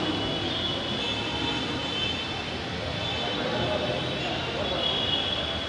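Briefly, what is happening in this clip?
Indistinct babble of many people talking at once in a crowded room, over a steady background noise.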